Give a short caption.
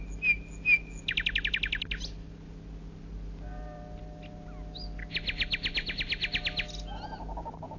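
Birdsong.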